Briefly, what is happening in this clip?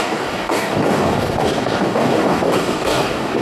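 Pakistan Railways passenger coach running at speed, its wheels clacking over rail joints at uneven intervals above a steady rolling rumble.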